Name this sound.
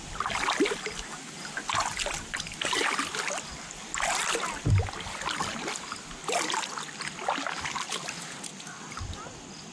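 kayak paddle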